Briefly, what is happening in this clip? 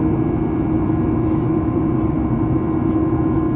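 Cabin noise of a Boeing 737-800 in flight: the steady drone and airflow rush of its CFM56-7B turbofan engines, with a steady hum tone running through it.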